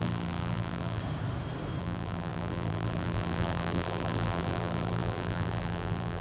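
Steady low rumble of background noise, with a few faint clicks as a knife is worked into a spiky durian husk.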